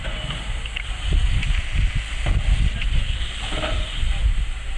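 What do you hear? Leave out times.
Water from a fire hose spraying onto the smouldering remains of a burnt shed, a steady hiss with steam rising from the hot debris, broken by a few short cracks and knocks. A low rumble runs underneath.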